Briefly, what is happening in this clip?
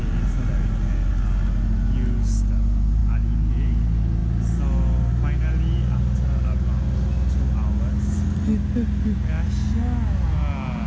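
Steady low rumble of a motor vehicle, with indistinct voices talking over it.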